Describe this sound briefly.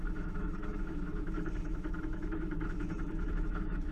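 Sailboat's inboard engine running steadily as the boat motors under bare poles with its sails furled.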